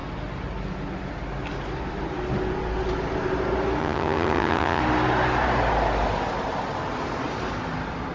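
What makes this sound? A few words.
traffic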